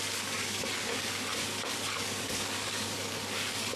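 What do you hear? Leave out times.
Red lentils, bulgur, rice and diced vegetables frying in oil and paste in a pressure-cooker pot, sizzling, while a wooden spoon stirs and scrapes them around.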